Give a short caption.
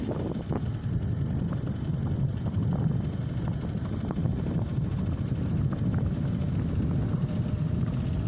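Car driving along a freshly laid asphalt road.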